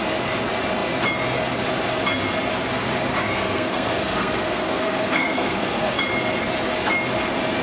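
Chain-driven bag-making machine running steadily: a continuous mechanical hum with a steady tone, and a sharp click roughly once a second as the gripper mechanism cycles.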